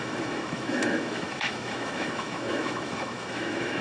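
Two small clicks against a quiet room: a faint one about a second in and a sharper one about half a second later. They come from a hand working the Singer 237 sewing machine's freshly oiled bobbin winder.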